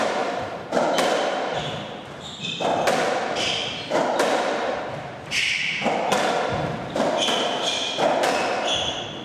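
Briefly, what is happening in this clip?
Racketball rally on a squash court.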